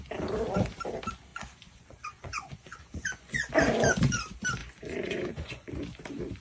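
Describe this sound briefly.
Miniature schnauzer puppies play-growling in bursts as they wrestle, with soft scuffling of paws on a fabric blanket.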